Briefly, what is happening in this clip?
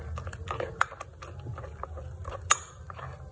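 A hand squeezing and mixing a wet, sticky tofu-and-tapioca dough in a glass bowl: soft irregular squelches with small clicks against the glass. The dough is too wet from too much ice water.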